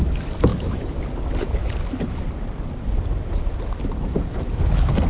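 Wind buffeting the microphone over water splashing and slapping around a kayak being paddled through choppy sea, with short irregular splashes.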